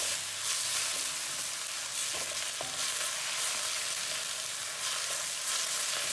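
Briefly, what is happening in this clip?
Chopped binahong (Madeira vine) leaves and stems sizzling steadily in hot oil in a metal wok, stirred and scraped with a wooden spatula.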